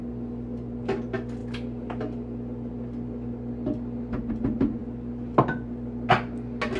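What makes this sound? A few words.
dishes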